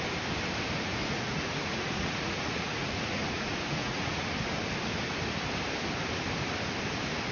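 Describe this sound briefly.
Waterfall pouring over rock ledges and into a pool, heard close up: a loud, steady rush of water.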